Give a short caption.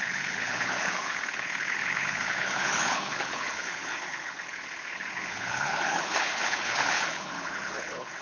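A four-wheel-drive wagon's engine revving up and down in repeated bursts as it struggles up a muddy slope, its wheels spinning in the mud.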